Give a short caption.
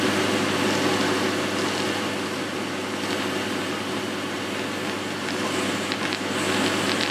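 A few sharp clicks and knocks as a chuck key tightens a caliper guide pin in the lathe chuck.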